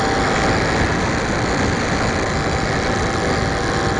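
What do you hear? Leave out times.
Motor and propeller of a Super Cub LP radio-control model plane running in flight, heard from a camera mounted on the plane, with wind rushing over the microphone. The motor's pitch slowly rises and falls with the throttle, over a constant high tone.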